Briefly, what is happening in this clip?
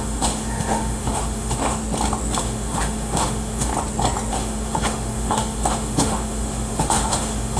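Silex coffee percolator perking.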